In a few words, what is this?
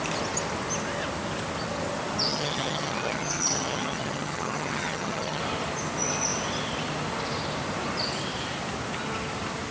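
bird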